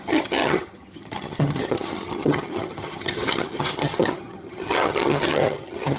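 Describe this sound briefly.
Cardboard shipping box being cut open with a folding pocket knife: the blade slicing through tape, cardboard scraping and rubbing, and the flaps pulled open, in irregular spells with short pauses between.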